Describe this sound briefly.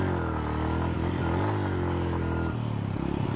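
Motorcycle engine running at low speed through a shallow, rocky stream crossing.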